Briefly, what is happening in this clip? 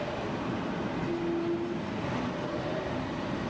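ICE high-speed train pulling into a station alongside the platform and slowing, its wheels rumbling on the rails.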